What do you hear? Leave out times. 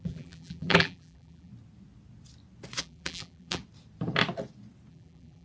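Goddess oracle cards being handled and shuffled: an irregular run of short card slaps and flicks.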